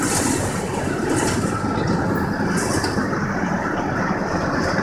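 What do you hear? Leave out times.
John Deere 6830 tractor's six-cylinder diesel engine working steadily under load, driving a McHale Fusion 3 baler-wrapper that is picking up and baling grass.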